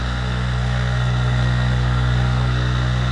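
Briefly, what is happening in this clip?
Manitou MT932 telehandler's diesel engine running while the boom is worked.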